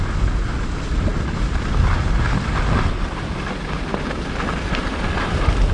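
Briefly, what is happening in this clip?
Wind buffeting a body-worn camera's microphone while skiing downhill, with the skis hissing and scraping over groomed snow.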